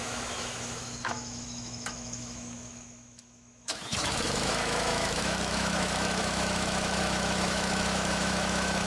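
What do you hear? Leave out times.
Water hissing from a pressure washer wand while the engine is off, fading out.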